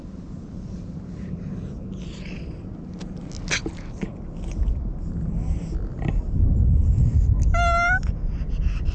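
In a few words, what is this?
cat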